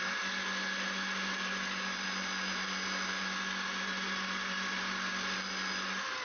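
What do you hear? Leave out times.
Corded rotary tool with a sanding drum running at high speed, grinding paint and gel coat off the cracks in a polyester-resin motorcycle fairing.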